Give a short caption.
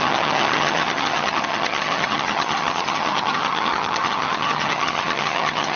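5-inch gauge live-steam model of a South African Railways class 23 4-8-2 locomotive under way, its exhaust beats coming fast and evenly, with a steady high tone running over them.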